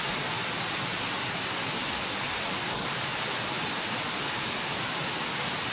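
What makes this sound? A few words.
background noise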